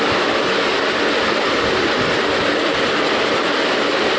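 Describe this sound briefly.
Steady, even rushing noise with no change and no distinct events.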